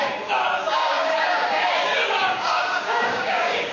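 Wrestling crowd yelling and shouting, many voices overlapping.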